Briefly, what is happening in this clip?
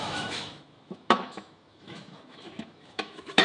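A few scattered knocks and clatters.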